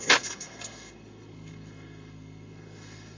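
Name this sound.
car engine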